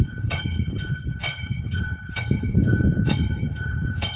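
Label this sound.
level crossing bell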